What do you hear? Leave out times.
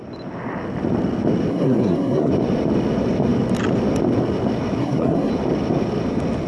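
Distant fireworks display: a continuous low rumble of booms merging together, with a few sharper pops standing out, loudest early on and easing off later.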